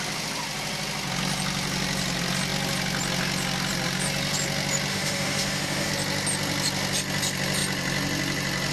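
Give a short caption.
Diesel engine of heavy earth-moving machinery running steadily.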